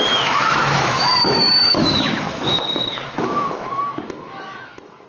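Fireworks crackling and popping, with a few high whistling tones. The sound fades away about four and a half seconds in.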